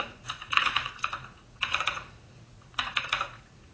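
Computer keyboard being typed on in four short bursts of quiet key clicks, about a second apart, with pauses between.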